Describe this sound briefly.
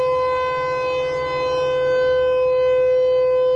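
American Signal T-128 rotating outdoor warning siren sounding its Alert signal: one steady, unchanging tone. It swells and fades slightly in loudness as the horn turns toward and away from the listener.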